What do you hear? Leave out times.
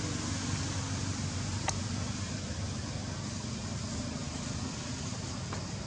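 Steady low outdoor rumble of background noise.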